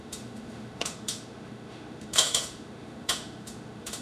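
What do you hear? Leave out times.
Scattered light clicks and knocks of a metal mesh strainer and bowl against a metal pot while flan mixture is strained.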